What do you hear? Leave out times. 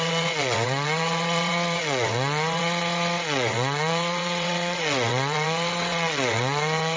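Stihl chainsaw running at steady high revs.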